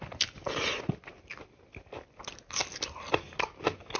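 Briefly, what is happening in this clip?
Close-miked chewing of hand-eaten rice and fried pork sausage: irregular wet mouth clicks and crunches.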